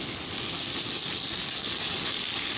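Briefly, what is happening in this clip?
Salmon steak and scallops sizzling in oil on a hot wrought-iron griddle.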